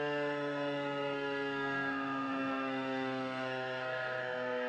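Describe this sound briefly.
Roof-mounted, mushroom-topped electro-mechanical fire siren winding down after sounding the fire brigade alarm. It keeps one continuous loud tone whose pitch falls slowly and steadily as the rotor coasts to a stop.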